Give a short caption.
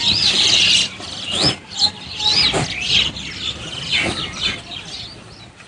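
Birds chirping and twittering, with a few faint knocks in between.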